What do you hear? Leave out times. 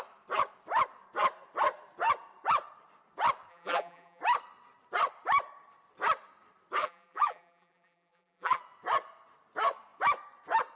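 German shepherd barking at a helper in the hide, the bark-and-hold of protection sport.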